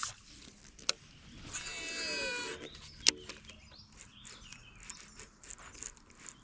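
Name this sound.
animal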